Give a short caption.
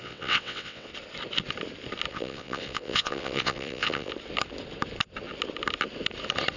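Mountain bike ridden over a snow-covered root-and-rock singletrack: continuous rumble of tyres through loose fresh snow and the bike rattling, with many quick clicks and knocks as it rides over bumps.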